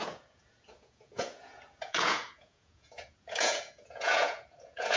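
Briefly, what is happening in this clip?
Plastic cookie cutters clicking and clattering against one another as they are rummaged through in a container.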